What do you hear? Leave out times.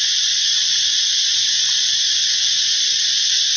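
A dense, unbroken, high-pitched chorus of insects, steady in level throughout.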